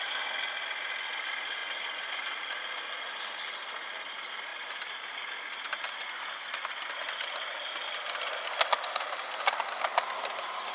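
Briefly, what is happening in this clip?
OO-gauge model train running past: the locomotive's small electric motor whines and its wheels run on the track.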